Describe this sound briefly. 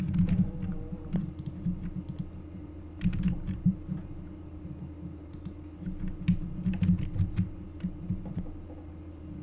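Scattered computer keyboard keystrokes and mouse clicks, coming in irregular clusters, over a faint steady low hum.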